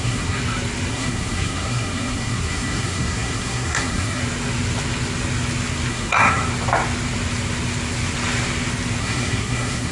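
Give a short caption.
A wooden spatula stirs minced meat and peas in a frying pan over a steady low hum.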